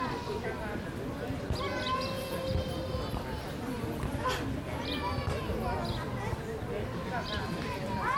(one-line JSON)
{"title": "Ικονίου, Λυκούργου Θρακός και, Ξάνθη, Ελλάδα - Park Megas Alexandros/ Πάρκο Μέγας Αλέξανδρος- 12:30", "date": "2020-05-12 12:30:00", "description": "Kids playing, people talking distant.", "latitude": "41.14", "longitude": "24.89", "altitude": "72", "timezone": "Europe/Athens"}